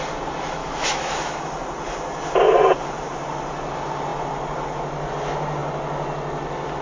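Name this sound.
truck engine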